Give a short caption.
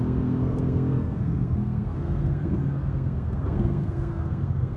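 Mercedes-AMG GT's twin-turbo V8 heard from inside the cabin while being driven hard, its pitch repeatedly rising and falling as the car accelerates and slows.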